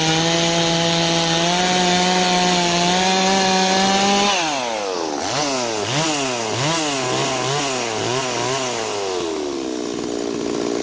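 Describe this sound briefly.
Farmertec Holzfforma G660 two-stroke chainsaw with a 36-inch bar cutting at full throttle through a big, dry hardwood log, its engine pitch held down by the load and dipping and recovering as the chain bites.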